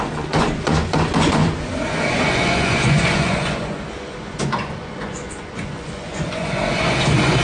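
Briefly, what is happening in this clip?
OTIS Gen2 lift: a run of sharp clicks from the car's button press and the controller.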